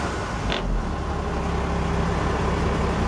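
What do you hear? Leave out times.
Yamaha FC27's inboard engine running steadily, the tachometer near 2,000 rpm.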